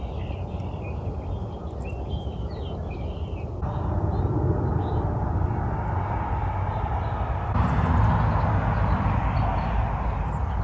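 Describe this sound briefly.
Outdoor background noise, a steady low rumble.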